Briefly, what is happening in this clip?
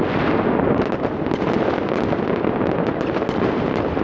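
Many fireworks and firecrackers going off across a city at once: a continuous, dense crackle of overlapping bangs with no pause.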